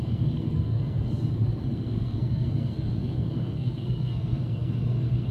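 Steady low rumble of the Dodge Charger chase car rolling slowly, heard from inside its cabin, with a faint high steady whine above it.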